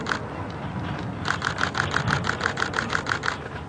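Camera shutter firing in rapid continuous bursts, about seven clicks a second: one burst stops just after the start and another runs for about two seconds from one and a half seconds in.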